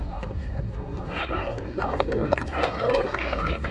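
Shouted calls from young footballers and people around the pitch, heard from a distance, several overlapping from about a second in, over a steady low rumble.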